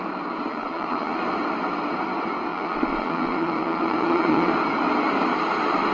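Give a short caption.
C.Crane CCRadio SW shortwave receiver on the wide filter, tuned to about 5040 kHz in the 60-metre band, giving a steady hiss of static with no clear station.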